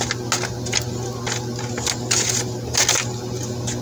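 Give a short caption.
A spoon clicking and scraping irregularly against a bowl while stirring a thick mash of sardines and seasonings, over a steady low hum.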